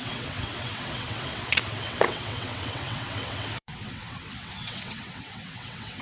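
Steady outdoor background noise with two sharp snaps, cauliflower florets being broken off by hand, in the first half. The sound cuts out for a moment, then faint bird chirps come through over the hiss.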